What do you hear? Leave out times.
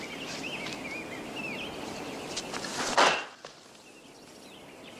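Film soundtrack ambience of a steady hiss with small birds chirping.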